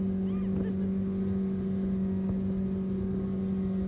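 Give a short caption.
Speedboat engine running at a steady pitch while under way, a constant drone over a rough rush of wind and water.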